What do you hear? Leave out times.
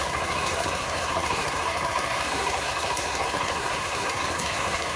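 VST Shakti 130 DI power tiller's single-cylinder diesel engine running steadily under load as its rotary tines till dry soil.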